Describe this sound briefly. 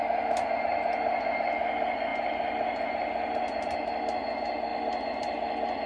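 Onboard sound system of an MTH DCS O-gauge model diesel locomotive playing a steady diesel engine hum with a whine as it runs slowly at a low speed step.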